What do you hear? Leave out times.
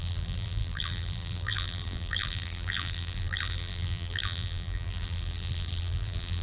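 Wild birds calling.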